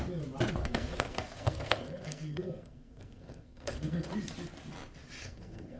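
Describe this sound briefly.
Rigid plastic seed-starting tray and plastic container being handled.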